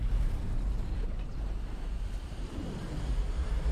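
Film soundtrack: a loud, dense rumbling roar of a vast horde of monsters stampeding. It cuts off suddenly at the end.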